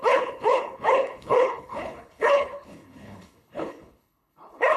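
Dog barking in a quick series of short barks, about two to three a second, with a pause of about a second near the end before the barking starts again.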